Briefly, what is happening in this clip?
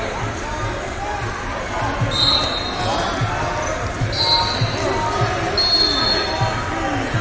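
Large gym hall of a wrestling tournament: repeated dull thuds of bodies and feet on wrestling mats, under indistinct shouting voices echoing around the hall.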